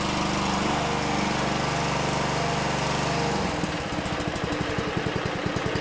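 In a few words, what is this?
small engine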